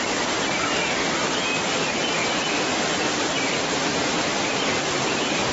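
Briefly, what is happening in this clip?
Spring woodland ambience: small songbirds chirping and singing off and on over a steady background hiss.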